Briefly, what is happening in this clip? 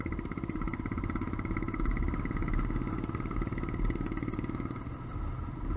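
Royal Enfield Himalayan's 411 cc single-cylinder engine running steadily while riding, heard from the bike itself, over an uneven low rumble.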